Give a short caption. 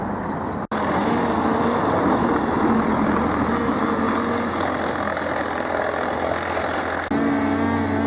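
Wood chipper's engine running steadily. The sound fades in.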